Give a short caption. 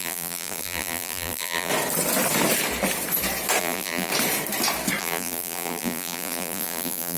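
Goats moving about in a pen, their hooves clattering and shuffling irregularly on the ground, with scattered knocks.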